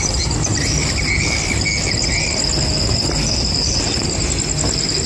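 Night insects trilling steadily: a high, continuous pulsing chorus over faint low background noise.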